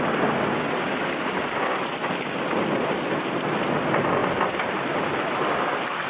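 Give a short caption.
Rushing water and spray sweeping over the deck of an IMOCA 60 ocean-racing yacht driving fast through rough seas.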